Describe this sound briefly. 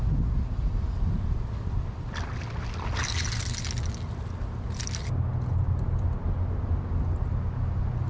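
A steady low rumble.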